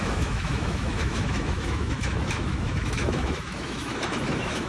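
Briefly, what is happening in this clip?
Wind rushing over the microphone, with road and traffic noise, from a motorcycle riding beside container trucks.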